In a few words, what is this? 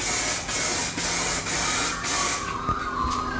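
spray can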